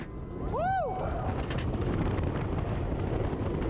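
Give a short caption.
Roller coaster train running on a hybrid steel-on-wood coaster, with a low rumble from the track and wind rushing over the microphone.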